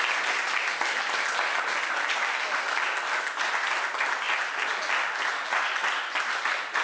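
Audience applauding with dense, steady clapping. Near the end a single high sound slides down in pitch over the clapping.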